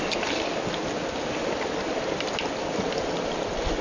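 Water sloshing and dripping in a plastic bucket as hands move a fish about in it, with a few small clicks and one sharp click about two and a half seconds in.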